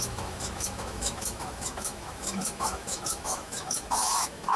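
Epson L121 inkjet printer printing a test page, its mechanism giving a run of quick ticks and clicks, with a louder paper rustle near the end as the printed sheet comes out. This is a single sheet feeding properly after a repair of its fault of pulling several sheets at once.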